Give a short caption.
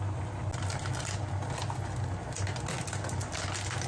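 Crinkling plastic packaging of fresh basil being handled.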